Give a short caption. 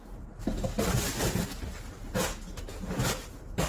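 Large corrugated cardboard sheets being handled and cut with a box cutter: uneven scraping and rustling of cardboard, with a few sharp knocks.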